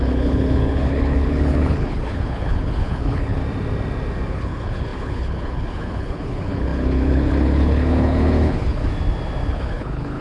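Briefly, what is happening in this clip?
Honda sport motorcycle's engine running on the move, its pitch rising and falling with the throttle over a steady rush of wind noise.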